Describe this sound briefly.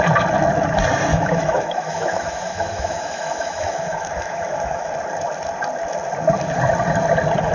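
Scuba regulator breathing heard underwater.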